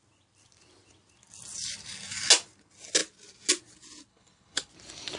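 Adhesive tape being pulled off a roll and torn, with paper being handled. A long rasping pull starts about one and a half seconds in and ends in a sharp snap, followed by a few short snaps and rustles.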